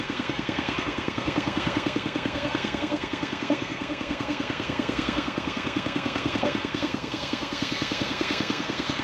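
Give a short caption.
Engine-driven circular saw table running steadily, its large blade ripping bayur (wadang) wood planks into rafters, with the cutting noise swelling during a few passes. Wooden knocks and clatter of boards being handled.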